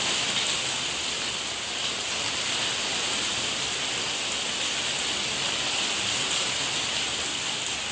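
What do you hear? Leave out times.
Hail falling on a roof.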